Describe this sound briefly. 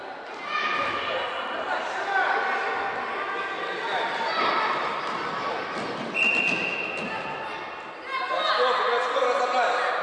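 Children's high-pitched shouts and calls ringing through a large echoing sports hall, with a few sudden thuds of a futsal ball being kicked and bouncing on the wooden floor.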